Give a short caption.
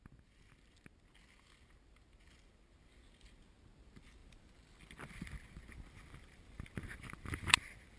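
Person moving quickly on foot through brushy woods: footsteps in leaf litter and branches brushing against the worn camera, with scattered snaps and rustles. One sharp knock.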